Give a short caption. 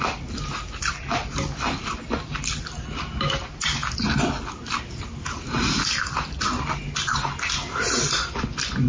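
Close-miked eating of chewy jjolmyeon noodles and leafy greens: irregular wet chewing, mouth clicks and small crunches.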